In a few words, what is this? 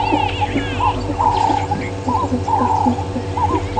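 animal call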